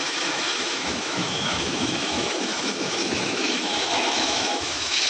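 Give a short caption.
High-pressure water jet spraying onto a stripped Hyundai Xcent engine block and crankshaft: a steady hiss and splatter of water.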